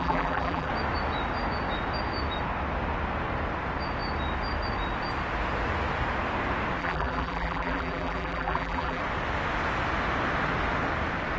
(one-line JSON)
{"title": "IJ-tunnel, Amsterdam, Nederland - Wasted Sound IJ-tunnel", "date": "2019-12-04 12:39:00", "description": "Wasted Material\n‘‘In our mind it simply still has to be useful and this is where creativity comes in. The need to create gets filled with this big pile of material with potential, if only it could be figured out what ....... The big collection of materials that ones where useful and now became useless triggers our creativity. Driven by fear of messing up the ecological system. Personally I see waste as the base where creativity can grow on.’’", "latitude": "52.38", "longitude": "4.91", "altitude": "2", "timezone": "Europe/Amsterdam"}